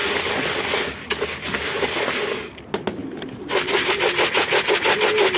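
Dry grain feed mix rustling and sliding inside a plastic bucket as it is shaken and tossed by hand to mix it, with a couple of sharp clicks a little after the middle. In the second half the shaking becomes a quick, even rattle of about five shakes a second.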